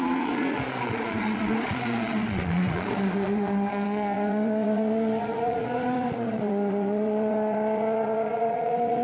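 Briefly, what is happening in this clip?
Race car's engine accelerating hard through the gears up a hill-climb road.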